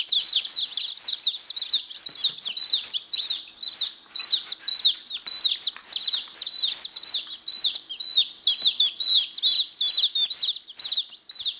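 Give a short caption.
A brood of day-old chickens peeping constantly, many high, short peeps overlapping in a dense chorus.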